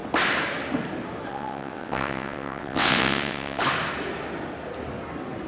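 Four sharp slaps from a long fist (changquan) wushu performer's strikes and stomps, each with a short echoing tail from the large gymnasium, over a low murmur of crowd chatter.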